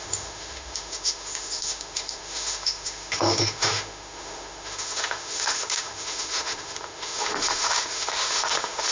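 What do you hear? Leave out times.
Close handling noises on a tabletop: first-aid packets in paper and plastic wrappers rustling and crinkling, and small items set down with light clicks.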